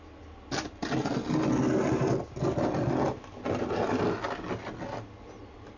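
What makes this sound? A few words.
trowel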